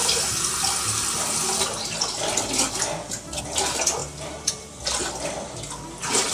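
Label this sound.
rushing noise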